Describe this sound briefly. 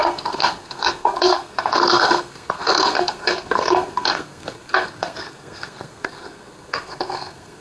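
Irregular clattering and scraping of a container and spoon against a plastic basin as thick natrosol solution is poured into the cleaner mix.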